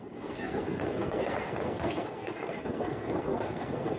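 Aerial fireworks going off: dense rapid crackling and popping from the shells, with a sharper bang about two seconds in and another near the end.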